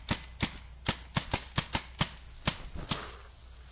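Paintball marker firing a rapid, irregular string of about a dozen shots, each a sharp pop, stopping about three seconds in.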